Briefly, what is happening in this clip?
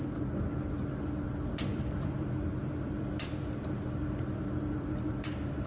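Steady hum of a powered-on YAG jewelry laser welding machine.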